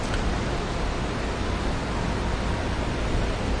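Steady, even rushing noise with a low rumble underneath, filling the gap between phrases; a man's voice comes in right at the end.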